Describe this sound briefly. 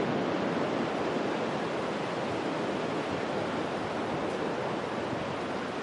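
Ocean surf breaking and washing up a sandy beach.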